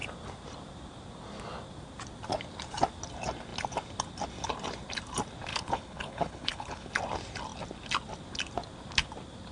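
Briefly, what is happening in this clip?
Close-miked chewing of thick-cut raw flounder sashimi.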